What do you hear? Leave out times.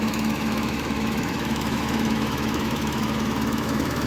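Diesel engines of a Kubota L4508 tractor and a Kubota DC-68G combine harvester running steadily under load as the tractor tows the harvester, stuck in mud, on a taut rope.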